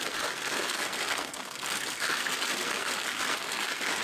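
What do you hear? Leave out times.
Zip-top plastic bag crinkling steadily as it is squeezed and kneaded by hand to work a marinade into beef flank steak inside it.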